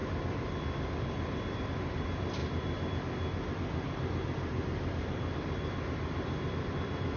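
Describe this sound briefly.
Ship's engine-room machinery running: a loud, steady drone with faint constant whines on top.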